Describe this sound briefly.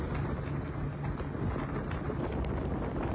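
Motorboat engine running steadily under way.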